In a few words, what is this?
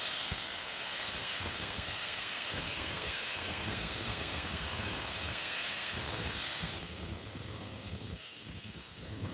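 angle grinder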